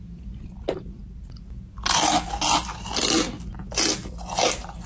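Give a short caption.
Close-up crunching and chewing of raw chili peppers, crisp bites and mouth clicks.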